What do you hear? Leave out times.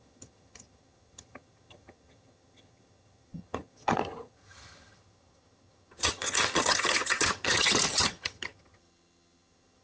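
Toy packaging being opened by hand.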